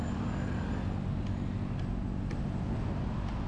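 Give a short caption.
Road traffic noise heard from a moving bicycle, a steady low rumble of passing vehicles.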